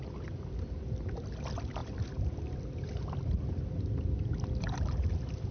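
Small waves lapping and splashing against the side of a kayak, in irregular light slaps, over a steady low rumble of wind on the microphone.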